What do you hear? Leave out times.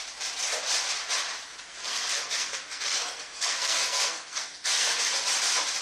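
Parchment paper crinkling and rustling in irregular bursts as it is pressed into a baking tin.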